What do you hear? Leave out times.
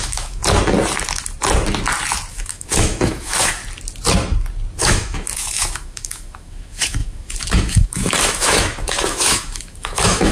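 Hands kneading, stretching and folding a large ball of glossy slime mixed with clay, giving irregular sticky crackles, pops and squelches.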